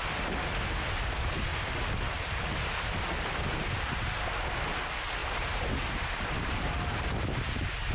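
Steady wind buffeting a boat-mounted camera's microphone, over the rushing hiss of spray and water along the hull of an International 14 skiff sailing fast in over 20 knots of wind.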